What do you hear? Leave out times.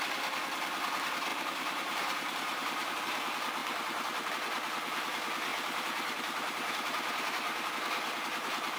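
Mechanical oil expeller running: a steady, unbroken machine hum with an even whine.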